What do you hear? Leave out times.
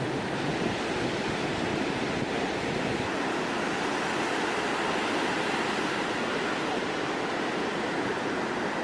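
Ocean surf breaking on a beach: a continuous, steady wash of waves and whitewater.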